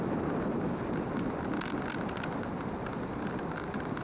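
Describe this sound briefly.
A vehicle in motion on an asphalt road: steady tyre and wind noise with no distinct engine note.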